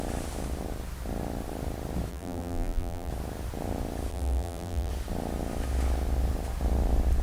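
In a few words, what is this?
cat purr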